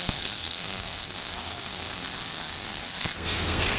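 Electric arc welding on a steel bar: the welding arc gives a steady hiss while laying a bead and cuts off a little over three seconds in.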